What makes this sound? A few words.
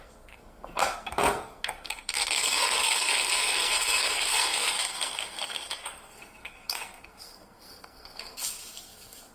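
coffee grinder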